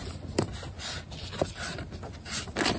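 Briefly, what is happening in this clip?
Paper book being handled, opened and leafed through: scattered rustles of pages with a few sharp taps.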